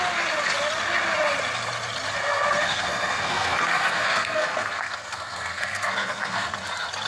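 Off-road trial truck's engine working hard under load as it crawls over a steep rocky slope, its pitch rising and falling with the throttle, with a few sharp knocks about four seconds in.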